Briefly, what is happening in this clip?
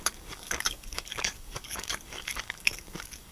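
Biting and chewing a caramelised kouign-amann: crackly crunching of the crisp sugary crust, with dense small crackles throughout.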